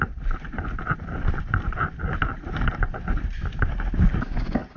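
Footsteps on concrete with rustling, knocking handling noise from a moving camera, and some wind on the microphone.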